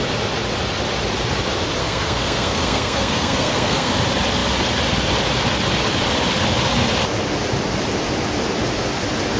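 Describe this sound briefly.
Waterfall rushing: a steady, dense roar of falling water.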